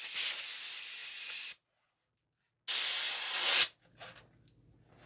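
Compressed-air blow gun blasting dust and grit out of a drum sander's shaft bearing: a steady hiss that stops less than two seconds in, then a second, shorter blast about a second later that grows louder before cutting off, followed by a few faint ticks.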